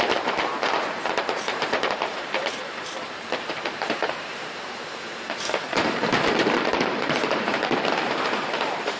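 Fireworks display: rapid crackling and popping bursts of shells, thinning out for a moment in the middle, then a dense volley of bangs about halfway through.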